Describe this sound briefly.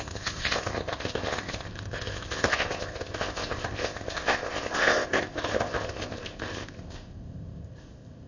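A baseball card pack's foil wrapper being torn open and crinkled off the cards by hand.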